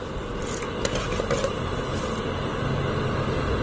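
Steel ladle stirring milk in an aluminium pot, the liquid swishing, with a few light clinks against the pot around a second in.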